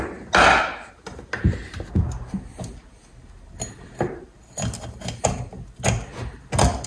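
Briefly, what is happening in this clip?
Handling noises on a Stihl 026 chainsaw: plastic and metal clicks, taps and knocks as its orange air filter cover is fitted and the bar and chain are handled.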